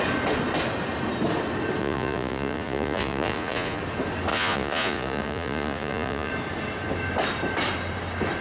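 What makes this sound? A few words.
train wheels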